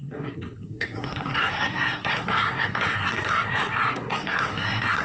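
Metal spoon stirring coffee in a mug: a light, steady scraping with small clinks, starting about a second in.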